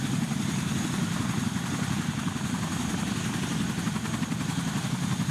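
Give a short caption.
Boeing CH-47 Chinook tandem-rotor helicopter running on the ground with both rotors turning: a steady, fast rotor beat under a thin, high turbine whine.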